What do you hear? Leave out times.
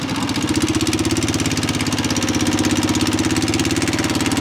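Boat engine throttled up under load.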